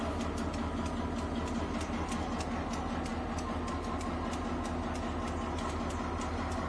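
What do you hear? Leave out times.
Diesel-electric locomotive engine running at a steady low drone as it hauls a train of boxcars slowly through a yard during shunting, with rapid clicking and rattling from the wheels on the rails throughout.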